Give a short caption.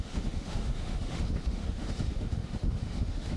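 Wind buffeting the microphone at an open carriage window, over the steady running of a train hauled by BR Standard Class 5 4-6-0 steam locomotive No. 73096.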